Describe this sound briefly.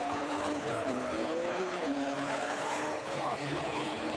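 Several rallycross cars racing, their engines revving up and down through gear changes.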